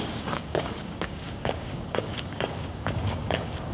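Running footsteps, sharp separate steps about two a second.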